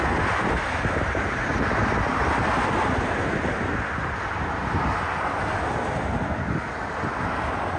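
Steady jet engine noise from a Boeing 787-10 moving along the runway, mixed with heavy wind buffeting on the microphone.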